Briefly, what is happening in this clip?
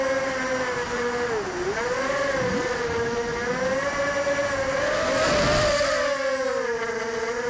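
ZMR250 racing quadcopter's motors and KingKong 5040 propellers whining as heard from its onboard camera, the pitch wavering up and down with the throttle.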